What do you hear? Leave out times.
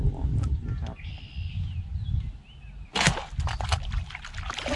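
Shot longnose gar splashing at the surface as it is hauled in on a bowfishing line.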